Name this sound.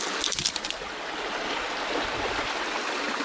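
wood cracking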